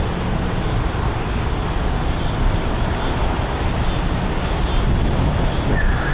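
Low, uneven outdoor rumble of wind buffeting the microphone, growing louder near the end.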